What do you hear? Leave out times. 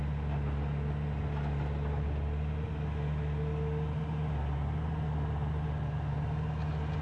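Bobcat T590 compact track loader's 66 hp Tier 4 diesel engine running steadily as the machine lifts, lowers its bucket and drives, its note holding even throughout.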